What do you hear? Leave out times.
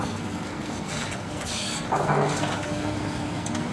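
Demolition by a hydraulic excavator: its engine hums steadily under repeated cracking and crashing as the bucket breaks and pulls down wood, masonry and glass from the building.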